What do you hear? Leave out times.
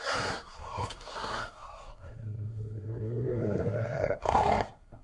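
Fishing cat growling in two long low stretches.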